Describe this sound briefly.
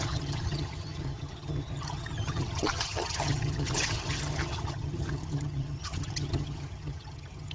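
Water splashing around a kayak as a hooked redfish is fought alongside.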